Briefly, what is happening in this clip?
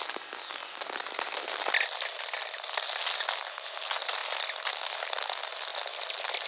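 VLF natural radio converted straight to audio: a dense, irregular crackle of sferics, the clicks and pops of radio bursts from distant lightning strikes, over a steady hiss.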